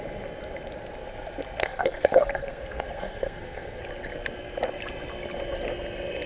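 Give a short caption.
Muffled underwater sound of water moving and gurgling around a camera held beneath the surface, with scattered sharp clicks throughout.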